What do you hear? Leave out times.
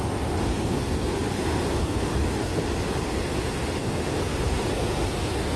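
Ocean surf breaking on a sandy beach.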